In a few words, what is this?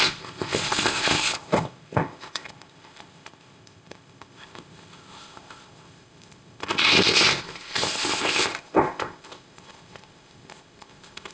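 playing cards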